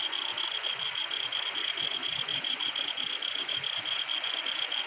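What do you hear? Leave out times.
Water rushing steadily down a narrow channel into a bamboo fish trap.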